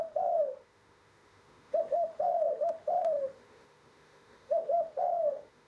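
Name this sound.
dove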